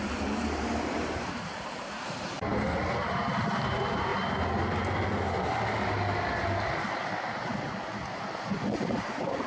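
Street traffic: a car driving past on the road, with engine rumble and tyre noise that grows louder for a few seconds and then fades. A few sharp thumps come near the end.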